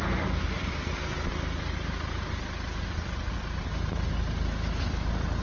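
A motor vehicle running, heard as a steady low rumble with a few faint clicks.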